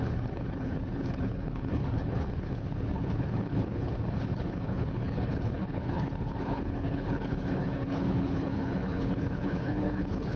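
Scania CityWide 12 LF CNG city bus, heard from inside at the front while it drives: a steady drone from its natural-gas engine mixed with road and tyre noise. A faint whine rises slightly near the end.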